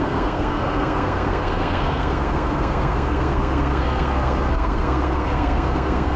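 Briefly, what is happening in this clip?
Car engine and road noise heard inside the cabin as the car drives through town and slows almost to a stop: a steady low hum whose lowest pitch steps up and down a couple of times.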